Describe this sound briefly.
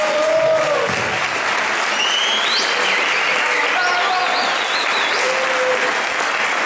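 Audience applauding steadily.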